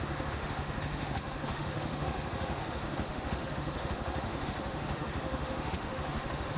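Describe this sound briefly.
Homemade circular-saw rig driven by a single-cylinder diesel engine, ripping a long coconut-palm log lengthwise.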